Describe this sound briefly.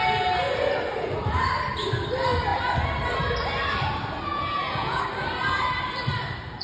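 A basketball being dribbled on a hardwood gym floor in repeated low thumps, with players and spectators shouting over it in the large hall.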